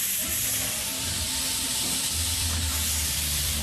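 Factory floor noise in an RV assembly plant: a steady hiss with a low machine hum underneath that grows stronger about two seconds in.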